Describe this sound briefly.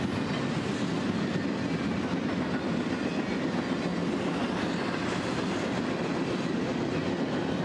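Double-stack intermodal train's loaded well cars rolling past: a steady, loud noise of steel wheels on rail that does not let up.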